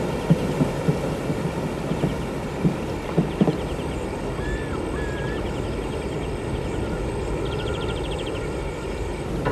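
Footsteps on the wooden ties of a railroad trestle: irregular soft knocks, thinning out about halfway and picking up again near the end, over a faint outdoor background with a brief chirp.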